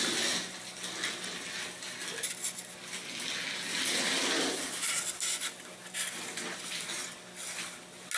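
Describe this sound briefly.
Light laser-cut balsa and plywood model-kit parts clicking and rattling as they are handled and fitted on a workbench.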